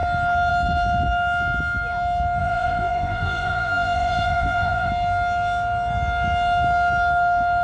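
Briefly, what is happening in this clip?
Federal Signal 2001-SRN rotating tornado siren sounding its full alert signal.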